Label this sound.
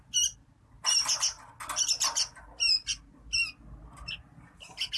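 bulbul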